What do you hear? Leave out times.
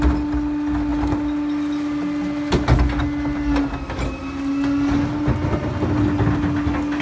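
Pak-Mor rear-loader garbage truck running its packer cycle.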